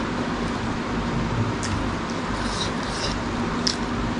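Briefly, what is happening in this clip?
Eating sounds from a person chewing food by hand.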